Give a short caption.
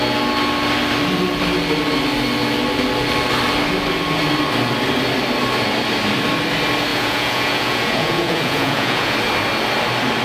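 Turbine-powered 1:5 scale Vario-Helicopter Bell 430 model helicopter lifting off and flying: a steady, high turbine whine over the rotor's noise, with lower tones that waver up and down.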